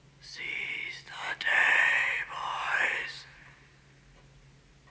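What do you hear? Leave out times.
A man whispering slowly in two drawn-out, breathy phrases.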